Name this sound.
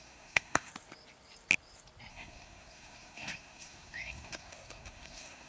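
cricket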